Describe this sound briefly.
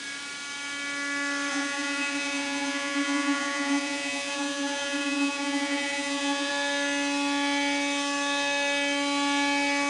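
Machining-centre spindle running with a steady whine.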